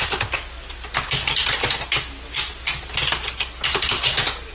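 Typing on a computer keyboard: a quick, irregular run of keystrokes, over a faint steady low hum.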